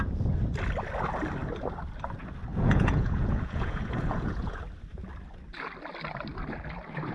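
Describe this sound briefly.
Canoe paddle strokes in lake water.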